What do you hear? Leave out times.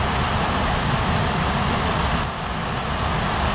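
Steady heavy rain with thunder rumbling low underneath.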